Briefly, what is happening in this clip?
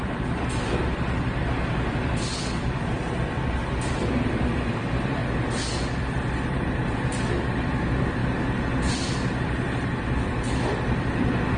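Egg tray production line running.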